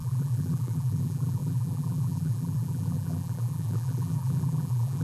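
Steady low background hum with faint noise above it, unchanging throughout.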